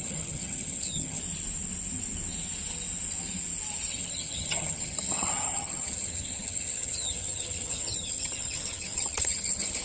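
Rural outdoor ambience: a steady high-pitched insect drone, with a few faint bird chirps over a low hum. A single sharp click comes near the end.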